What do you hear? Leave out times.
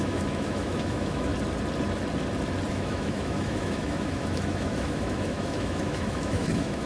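Tomato-based chicken stew simmering and sizzling in an open frying pan, a steady bubbling hiss with a faint high hum under it. A few sharp knocks break through.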